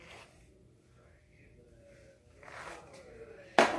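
Mostly quiet room with a few faint, soft rustles of hands in hair. Near the end a girl's voice starts, much louder.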